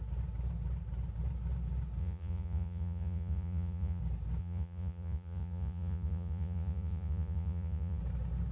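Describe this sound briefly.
Ultra4 off-road race car engines in deep mud. First a steady, deep, low rumble.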